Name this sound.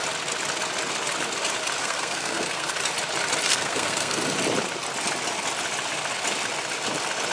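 motorcycle engine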